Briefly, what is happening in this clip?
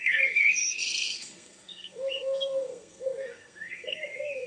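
Evening birdsong: several songbirds chirping and whistling in short, varied phrases, over a low call repeated in a series of soft cooing notes.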